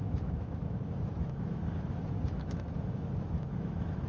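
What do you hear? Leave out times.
Steady low rumble of engine and road noise inside a moving car's cabin.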